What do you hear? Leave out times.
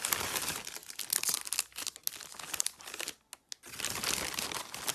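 Paper bakery bag and pastry wrapping crinkling and rustling as pastries are handled and unwrapped, with short pauses.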